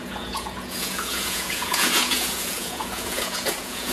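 Tap water running into a sink as fruit is rinsed under it by hand, one piece at a time; the water sound gets stronger about a second in.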